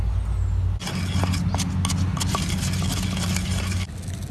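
Snake skin grilling on a bamboo skewer over a fire, crackling and sizzling with many quick pops and a few tiny whistles. A low steady rumble comes first for about a second, and the crackle drops quieter just before the end.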